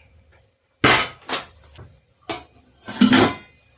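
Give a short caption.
Washing up at a kitchen sink: water from the tap and dishes clinking, with several louder clatters of plates and cups being handled and set into a plastic dish rack.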